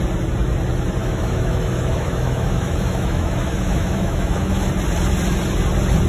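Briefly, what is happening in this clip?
Steady noise inside a moving car's cabin in heavy rain. Tyres hiss on the wet road and rain beats on the car, over a low road and engine rumble.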